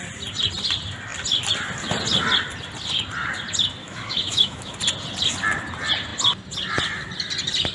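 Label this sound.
birds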